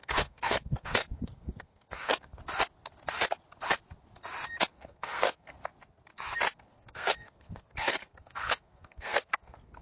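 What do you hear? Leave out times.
Hand ratchet clicking in quick repeated bursts as the valve cover bolts on a Hyundai/Kia 2.4 GDI engine are run down.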